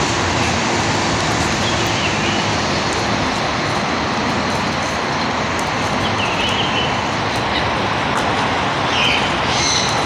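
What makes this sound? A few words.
ambience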